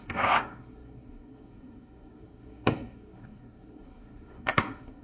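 Plastic LEGO pieces being handled and pressed together. There is a brief rustle of pieces near the start, then a single sharp click about three seconds in and a quick double click near the end.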